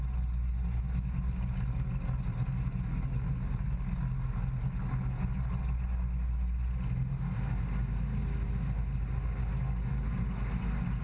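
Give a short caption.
Maule M4 floatplane's piston engine and propeller running steadily as the plane taxis on the water, with water rushing off the floats.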